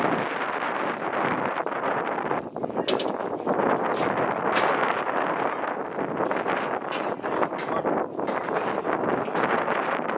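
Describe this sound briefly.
Indistinct talk of several people, no clear words, running on throughout, with a few sharp knocks.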